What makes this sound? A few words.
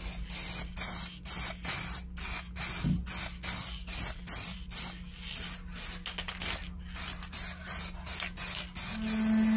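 orbital sander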